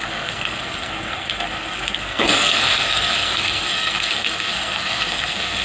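Raw chicken pieces sizzling in hot oil with fried onions and tomatoes. The sizzle jumps suddenly louder about two seconds in, as more chicken goes into the pot, and stays up.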